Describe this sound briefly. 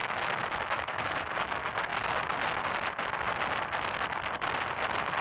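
Steady rushing road and wind noise of a moving vehicle, a dense hiss with fine crackling all through.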